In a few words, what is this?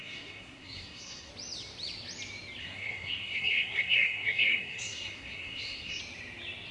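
bird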